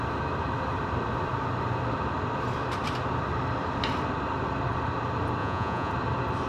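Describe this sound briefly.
Steady roar of glass-furnace burners and blowers, with a few sharp clicks of metal glassworking tools against the hot glass or the bench.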